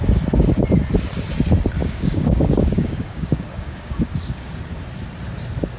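Felt-tip marker scratching across a painted metal beam in short, quick strokes, in two bursts over the first three and a half seconds, then a few single ticks.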